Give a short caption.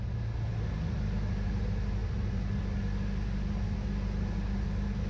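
Beechcraft Musketeer's piston engine and propeller droning steadily, heard inside the cabin in flight.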